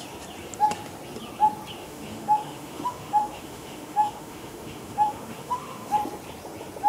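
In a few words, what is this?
bird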